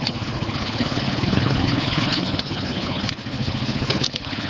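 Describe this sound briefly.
Engine of a Leshy two-wheel-drive off-road motorcycle pulling through a muddy rut.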